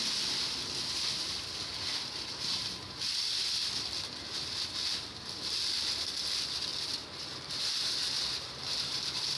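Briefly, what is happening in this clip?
Foil-lined plastic packaging sheets crinkling and rustling in irregular surges as they are handled and packed into a plastic bag to form a building block.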